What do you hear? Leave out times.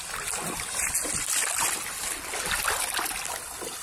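Feet splashing through shallow river water as a person wades along, an uneven run of splashes.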